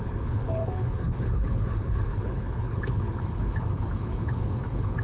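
Steady road and engine rumble inside the cabin of a moving 2020 Hyundai Sonata. About three seconds in, the turn-signal indicator starts ticking, about three clicks a second.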